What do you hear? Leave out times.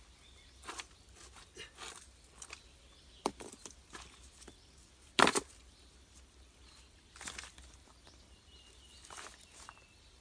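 Stones knocking and clacking against each other as they are lifted and set in place to make steps.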